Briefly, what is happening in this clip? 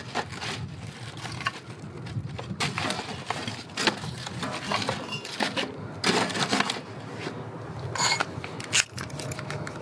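Thin wood shavings rustling and split kindling sticks clacking against each other and the walls of a steel fire pit as they are laid in by hand, with many small knocks throughout.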